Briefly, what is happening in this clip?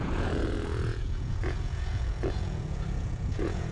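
Honda XRM 125 motorcycle's single-cylinder four-stroke engine, bored out to 57 mm, running as the bike is ridden, with heavy wind rumble on the microphone and a few short knocks.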